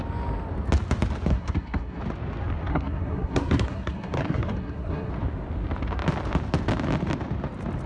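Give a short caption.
Fireworks going off continuously: a close run of sharp bangs and crackles over a constant low rumble.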